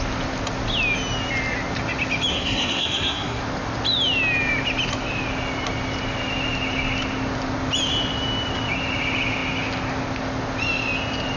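Rainbow bee-eater calling: a series of short rolling trills every second or two, several sliding down in pitch, the loudest about three and a half seconds in. A steady low hum runs underneath.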